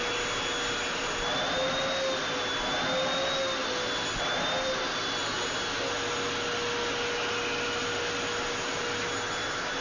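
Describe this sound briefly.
Hoover WindTunnel 2 High Capacity (UH70800) upright vacuum with a 12-amp motor, running continuously while vacuuming a rug.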